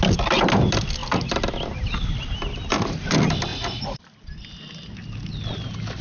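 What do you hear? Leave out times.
Several knocks and thuds on a small fishing boat.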